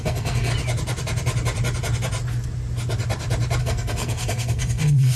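Colored pencil scratching across textured watercolor paper in many quick, light strokes as color is layered on. About five seconds in comes a short low hum, then a click just before the end.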